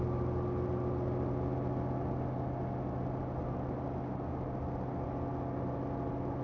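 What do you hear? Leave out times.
Cabin sound of a 2009 New Flyer DE40LF hybrid transit bus cruising at highway speed.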